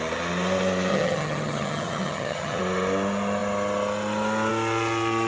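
The 35cc single-cylinder two-stroke gasoline engine (DLE-35RA) and propeller of a radio-control aerobatic plane in flight, a steady buzzing note that wavers and shifts in pitch as the plane manoeuvres and climbs.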